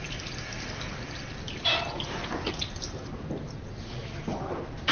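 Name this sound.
water tap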